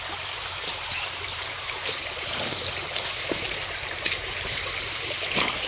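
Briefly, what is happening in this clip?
Muddy storm-runoff stream running through a stone culvert: a steady rush of flowing water, swollen after a heavy rainstorm.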